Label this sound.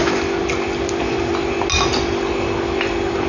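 drinking glass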